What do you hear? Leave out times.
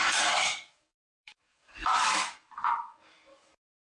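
Plastic vacuum accessory tools being handled and slid out of a cardboard packaging insert: three short scraping, rustling bursts.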